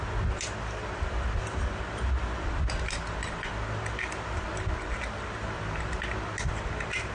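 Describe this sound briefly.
Hobby nippers snipping plastic model-kit parts from their runners: a dozen or so sharp, separate clicks at irregular intervals, with soft thuds of the parts and tools being handled.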